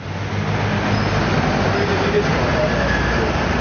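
City street traffic noise: a steady rumble of road vehicles with a low engine hum underneath, fading in at the very start.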